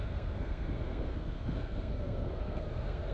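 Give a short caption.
Honda NC700X's parallel-twin engine running as the motorcycle rides along, with wind noise on the microphone.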